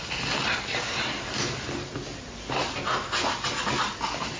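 Several short rasping scrapes of a tool drawn across corrugated cardboard while fold lines are scored and marked.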